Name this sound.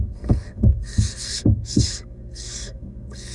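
barn owl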